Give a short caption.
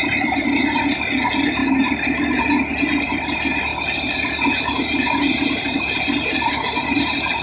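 Tractor-driven paddy thresher running steadily under load while threshing rice, its drum and blower making a continuous rushing noise over the tractor engine as straw is blown out of the top chute.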